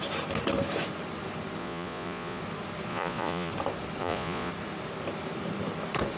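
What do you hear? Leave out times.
Scattered clicks and knocks of small metal screws, a screwdriver and a metal-and-spring RC shock absorber being handled against a hard 3D-printed plastic pedal.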